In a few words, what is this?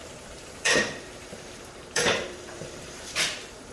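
knocks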